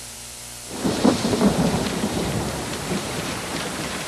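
A rumble of thunder that breaks in about a second in and slowly rolls away, over steady rain.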